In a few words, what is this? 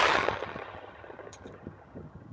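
shotgun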